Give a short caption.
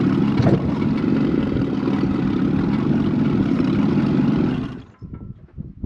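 1948 Silver King Model 42 tractor's engine running steadily.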